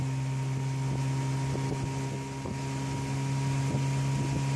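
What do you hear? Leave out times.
1954 Evinrude 5.5 hp outboard motor running steadily under way, pushing the boat along at a constant speed, with some wind on the microphone.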